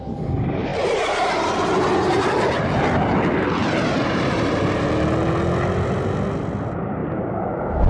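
Jet aircraft flying past: a loud rushing engine noise with a sweeping, shifting quality. It comes in about half a second in and cuts off sharply near the end.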